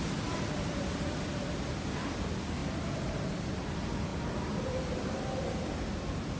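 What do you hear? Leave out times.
Loud, steady rushing of a waterfall's water, heard from inside a rock tunnel.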